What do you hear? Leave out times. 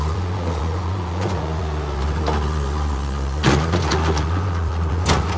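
Bobcat 773 skid-steer loader's diesel engine running as the machine drives and works its bucket, its note dropping and rising a few times.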